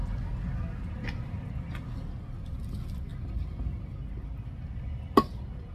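Steady low background rumble with a few faint ticks, and one short, sharp knock about five seconds in, from handling while planting.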